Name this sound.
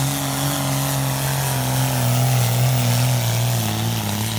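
tractor engine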